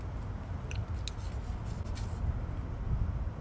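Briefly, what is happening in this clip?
Fried fish being pulled apart over crumpled aluminium foil and eaten.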